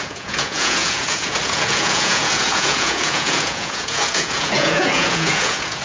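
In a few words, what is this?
plastic sheet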